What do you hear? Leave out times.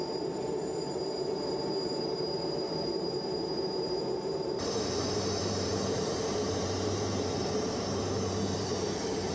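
Helicopter engine and rotor noise heard from inside the cockpit.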